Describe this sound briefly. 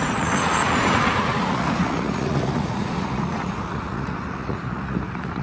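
Twin-engine wide-body jet airliner landing.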